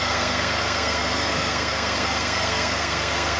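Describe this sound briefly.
Hv3 steam locomotive standing with a steady hiss and hum of steam and machinery, broken by a few short louder bursts.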